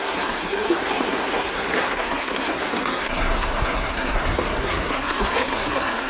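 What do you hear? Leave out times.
Shallow rocky stream flowing, faint and steady.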